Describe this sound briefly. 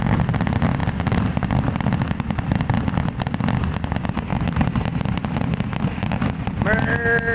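Fireworks finale: a continuous barrage of aerial shell bursts, heard as a steady low rumble full of dense crackling.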